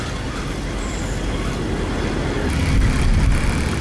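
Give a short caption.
Fishing tackle being handled while a spinner lure is put on the line.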